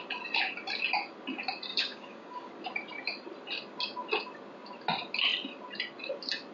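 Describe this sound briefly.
Close-miked chewing of a tortilla chip with guacamole: quiet, irregular wet mouth clicks and small crunches.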